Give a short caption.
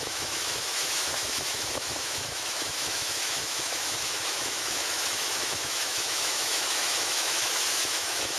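Steady wind buffeting the microphone over rushing water, from a boat moving across open water.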